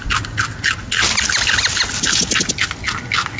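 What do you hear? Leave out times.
A rabbit eating.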